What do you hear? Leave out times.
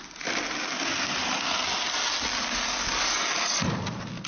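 Polystyrene foam board being cut and handled, giving a rasping, crackling noise.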